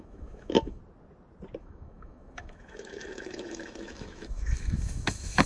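Water trickling through a squeezed Sawyer Squeeze filter into a plastic bottle for a second or two past the middle, followed by crinkling and clicking of the plastic bottles as they are handled. A single sharp click comes about half a second in.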